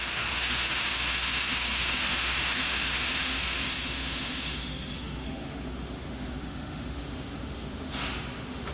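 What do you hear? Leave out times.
A train's loud steady hiss over a low steady hum.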